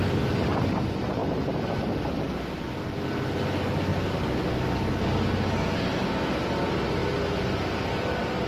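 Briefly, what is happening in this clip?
Water rushing in a moving boat's wake and wind buffeting the microphone, over the steady low hum of the boat's engine.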